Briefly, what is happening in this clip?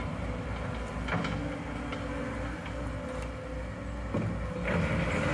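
John Deere compact track loader's diesel engine running steadily while its bucket pushes and dumps crushed stone, with stretches of gravel sliding and scraping and a few sharp clanks.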